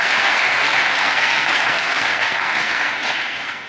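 An audience applauding: the clapping swells quickly, holds, then dies away near the end.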